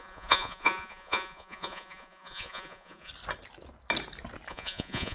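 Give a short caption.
Forks clinking and scraping on dinner plates while two people eat noodles, in many short, irregular clicks.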